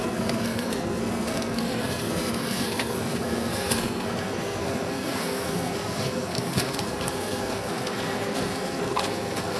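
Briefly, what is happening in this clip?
Bamboo sushi rolling mat handled and pressed by gloved hands.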